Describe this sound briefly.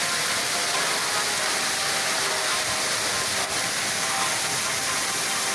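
Heavy rain pouring down, a steady, even hiss.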